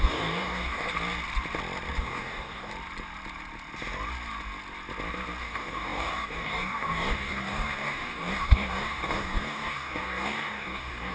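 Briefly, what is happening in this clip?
Trials motorcycle engine heard from a camera on the bike, its revs rising and falling over rough ground, with frequent sharp knocks and clatter from the bike over rocks.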